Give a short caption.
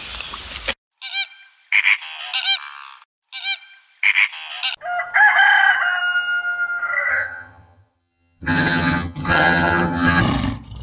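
A run of separate animal sounds, one after another. First come several short pitched bird calls.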